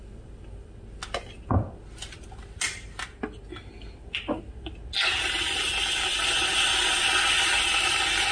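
Aerosol whipped cream can sprayed in one steady hiss lasting about four seconds, starting about four and a half seconds in and cutting off sharply. It is preceded by a few light knocks and clicks as the can is handled.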